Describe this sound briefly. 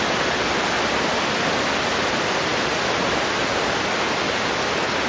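Heavy rain falling steadily on a garden and shade netting: a dense, even hiss that holds constant throughout.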